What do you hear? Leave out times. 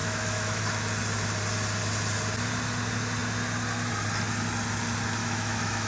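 Kobelco hydraulic excavator's diesel engine running steadily with a low hum.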